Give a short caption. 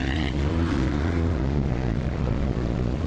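Several motorcycle engines running together with a steady low drone.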